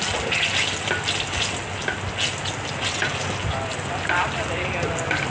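Battered banana fritters deep-frying in a wok of hot oil: steady sizzling with scattered pops and crackles.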